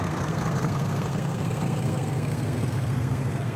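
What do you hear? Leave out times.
Class 50 diesel-electric locomotive with its English Electric 16-cylinder engine working hard as it pulls away with a train. The engine gets steadily louder as the locomotive approaches, with a high whistle rising in pitch.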